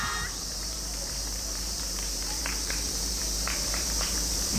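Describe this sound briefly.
Cicadas buzzing, a steady, high-pitched chorus that slowly grows louder.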